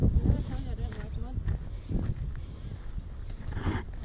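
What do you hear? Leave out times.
Boots trudging through thick, sticky flood mud, a run of irregular dull steps and crunches.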